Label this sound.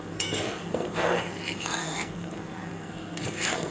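spatula stirring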